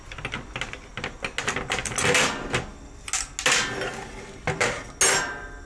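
Rapid clicks and metal-on-metal clatter of a spanner and steel linkage parts being worked off a cast-iron Powerglide transmission, with three loud clanks as parts are put down, about two, three and a half, and five seconds in, the last ringing briefly.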